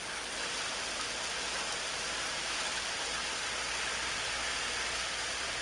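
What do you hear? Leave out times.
Heavy rain falling steadily, a dense, even hiss.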